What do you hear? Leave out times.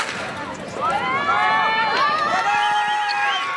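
Voices.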